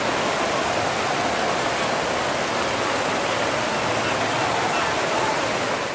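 Steady, even rush of churning sea water, cutting off abruptly at the very end.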